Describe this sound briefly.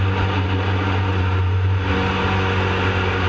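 Jet boat's engine running steadily at speed, a strong low drone with a rushing hiss over it.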